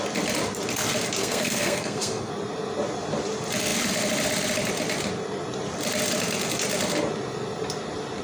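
Industrial sewing machine stitching a seam, running in spurts of a second or two with softer spells between as the fabric is guided through. A few light clicks near the end.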